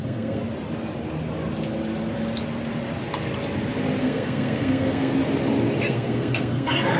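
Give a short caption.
Metal lathe running, its tool turning down a steel truck axle shaft and peeling off a long thin chip: a steady machine hum with a few light clicks, growing slowly louder.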